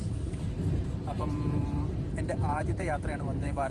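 Steady low rumble of an electric train coach, with voices speaking briefly over it twice: once about one and a half seconds in, and again near three seconds.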